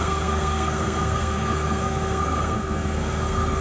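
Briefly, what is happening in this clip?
Band sawmill running without cutting: a steady, unchanging machine hum with a high whine over it.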